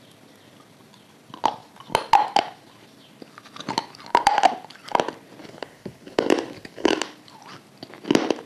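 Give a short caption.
Close-miked biting and chewing of hard, brittle gray slabs: sharp crunches and crumbling.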